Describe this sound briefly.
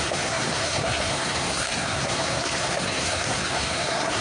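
Water running in a thin stream into a plastic basin.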